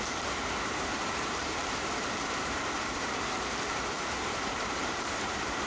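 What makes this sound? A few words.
rain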